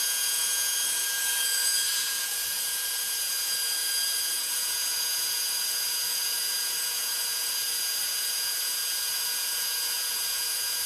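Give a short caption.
DeWalt 611 compact router on a CNC machine, milling quarter-inch aluminium plate with a small end mill: a steady high-pitched whine with cutting noise.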